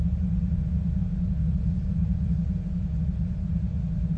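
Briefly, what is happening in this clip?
Low, steady sound-design drone from a horror film score, a deep rumbling hum held unchanged with a faint ringing tone above it.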